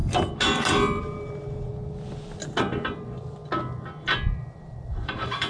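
Irregular metal clanks and knocks, several ringing briefly, as a steel middle-buster implement is hooked onto a tractor's three-point hitch. A low steady hum runs underneath and fades near the end.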